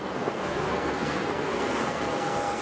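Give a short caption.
Melbourne Metro Comeng electric multiple-unit train running along the platform.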